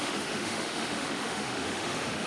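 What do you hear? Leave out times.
Loaded flatcars of a continuous welded rail train rolling past close by.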